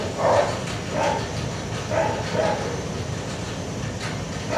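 A sleeping dog letting out about five short, soft, muffled woofs at irregular intervals: barking in his dream.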